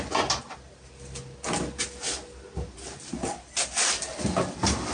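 Toys and other items being moved and taken down from the top of a wardrobe cabinet: a series of light knocks and clicks against the cabinet, with rustling and scraping between them.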